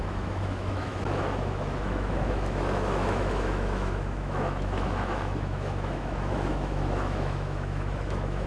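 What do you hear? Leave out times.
Wind buffeting the microphone over water rushing and splashing along the hull of a sailing yacht under way in choppy sea. The water noise swells and eases as waves pass, over a steady low rumble.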